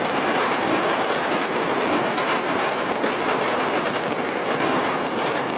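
Countless firecrackers and fireworks going off all across a city at once, heard from high above as a dense, unbroken crackle with no single loud bang standing out.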